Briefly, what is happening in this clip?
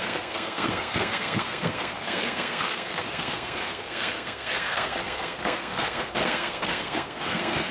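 Thin plastic bag crinkling and rustling as it is peeled off a bowl of risen yeast dough.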